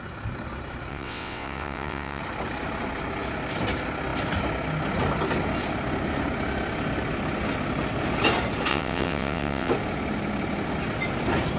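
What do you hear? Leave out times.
Mack LR side-loader garbage truck's engine running as it pulls up and stops at the curb, with knocks and rattles from the body.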